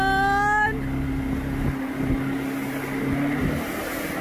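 Motorboat engine running steadily while towing an inner tube, under a rush of wind and water. A person's held yell lasts about the first second, and the engine's steady hum drops away a little before the end.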